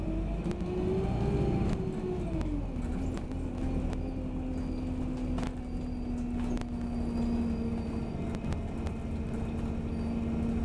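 Bus engine and drivetrain heard from inside the moving bus: a low rumble with a steady whine that rises and falls about one and a half seconds in, then holds level, with sharp clicks now and then.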